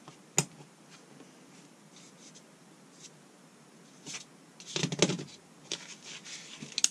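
Small steel parts of a vintage SK 1/2-inch ratchet being handled and fitted back together with circlip pliers. A sharp metallic click about half a second in, a few light ticks, then a run of scraping and clicking, and another sharp click near the end.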